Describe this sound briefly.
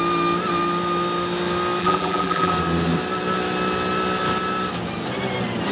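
Porsche 911 GT3 Cup race car's flat-six engine at full throttle down a straight, heard from inside the cockpit, its pitch slowly rising.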